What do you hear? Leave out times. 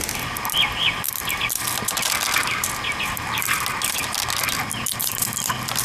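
Dry kale seed pods crackling and snapping as they are crushed by hand in a plastic tub, a long run of sharp irregular clicks.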